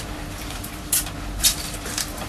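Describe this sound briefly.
Scattered small clicks, crackles and smacks of people eating with their hands at a table, chewing and picking food off plates, over a low steady hum.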